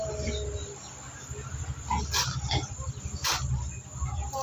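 A few short, sharp scrapes of a steel blade worked against a sharpening stone, the loudest about two and a half and three and a half seconds in, over a low steady rumble.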